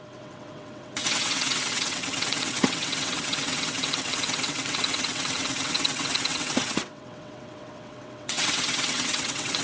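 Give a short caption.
Teletype Model 33 ASR printing at speed, a dense mechanical clatter in long runs broken by a few short pauses, typing out the assembler's output.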